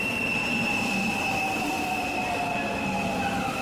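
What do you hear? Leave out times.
JR West 223 series electric multiple unit running slowly alongside the platform as it pulls in, with a steady high-pitched squeal over a rumble and whining tones that fall in pitch as it slows.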